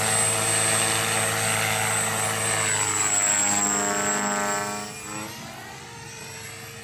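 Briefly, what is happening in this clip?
Walkera V450D03 electric flybarless RC helicopter in flight.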